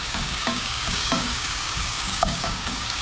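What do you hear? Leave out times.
Ground beef and peppers sizzling as they brown in a cast-iron skillet, with a ground beef separator scraping and chopping through the meat against the pan in repeated strokes.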